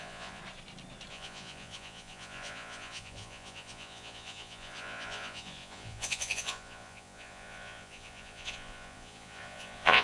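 A dried-out felt-tip marker scratching over a basswood lure blank in short strokes every couple of seconds. A quick run of clicks comes about six seconds in, and a sharp knock, the loudest sound, near the end.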